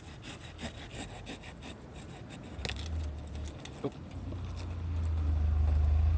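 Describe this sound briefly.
Hand saw cutting through the thick succulent stem of a Euphorbia acrurensis with quick back-and-forth rasping strokes.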